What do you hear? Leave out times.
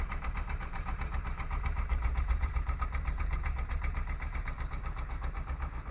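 Engine of a small wooden fishing boat running under way, a steady low throb made of rapid firing beats.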